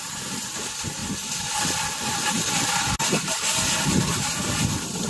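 Cross-country skis sliding over wet snow: a steady hiss with irregular low rumbling underneath.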